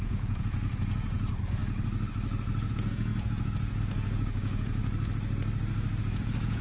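Off-road motorcycle engine running steadily at low revs while the bike is held at a rocky ledge in a creek crossing.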